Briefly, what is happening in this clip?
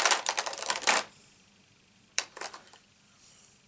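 Plastic alcohol marker pens clattering against each other and a clear plastic storage box as they are picked up and moved: two rattling bursts.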